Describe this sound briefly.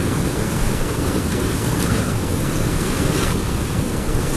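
Steady rush of river water, with a few brief louder splashes now and then.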